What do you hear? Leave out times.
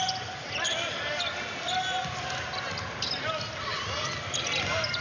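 Live basketball play on a hardwood court: a ball being dribbled, with a run of short, high squeaks from sneakers and crowd voices underneath.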